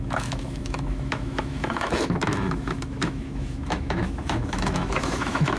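Light, irregular clicks and taps of hands handling the plastic body of a Hoover Windtunnel Supreme upright vacuum, which is switched off, as it is tilted and turned around.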